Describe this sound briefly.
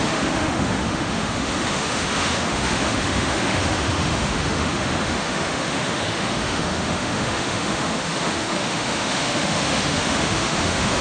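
Ocean surf breaking and washing ashore, a steady rushing noise with wind on the microphone.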